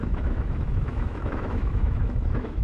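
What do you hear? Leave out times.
Wind rumbling on the microphone of a riding mountain biker, with mountain-bike tyres crunching and rattling over loose rock and gravel on a fast trail descent.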